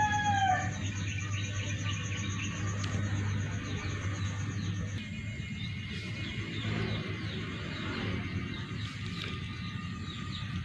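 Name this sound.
rooster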